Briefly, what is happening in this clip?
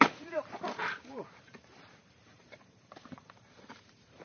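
Sharp chopping strikes of a pole-mounted dodos chisel driven into the frond bases and fruit-bunch stalks of an oil palm during harvest.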